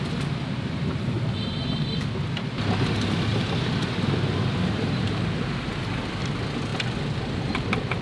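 Steady rushing and rumbling of a large pot of noodle water at a rolling boil, with street traffic behind it. A few light metal clinks of the wire noodle strainer near the end.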